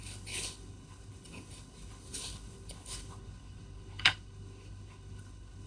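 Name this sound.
paintbrush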